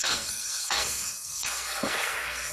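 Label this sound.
sledgehammer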